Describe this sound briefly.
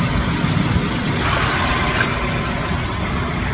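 Car engine idling: a steady low rumble with a faint constant hum.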